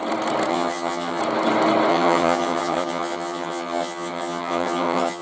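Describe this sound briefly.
Milling machine running, its cutter cutting through the thin tin-plate rim of a tin can under hand feed, with a fine fast ticking. The thin, loosely clamped can is vibrating under the cutter.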